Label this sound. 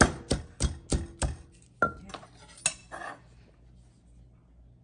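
mortar and pestle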